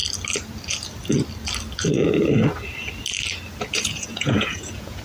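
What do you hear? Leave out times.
A person chewing a mouthful of pizza close to the microphone: faint, irregular mouth clicks and smacks.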